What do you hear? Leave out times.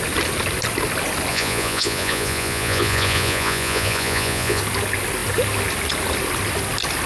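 Steady running water of a small forest stream.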